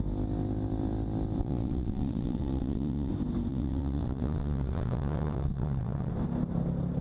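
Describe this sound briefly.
Honda Monkey 125's single-cylinder four-stroke engine running on the move, its pitch rising and falling repeatedly with the throttle.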